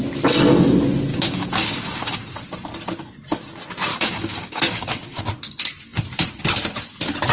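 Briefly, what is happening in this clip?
Flexible aluminium foil duct being handled and pushed into place.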